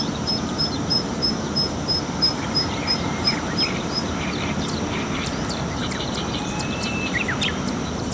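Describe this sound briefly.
Birds chirping and calling beside a river over a steady low background noise.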